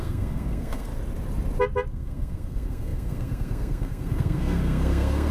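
Yamaha R15 V3 motorcycle's single-cylinder engine running while riding, with a quick double horn beep about two seconds in. Near the end the engine note climbs as the bike accelerates.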